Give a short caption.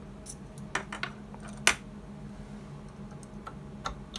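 Scattered small plastic and metal clicks and taps from handling a capacitor and its leads at the input terminals of a handheld LCR meter.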